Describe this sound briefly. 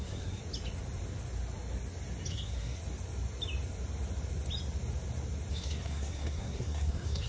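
Birds chirping outdoors.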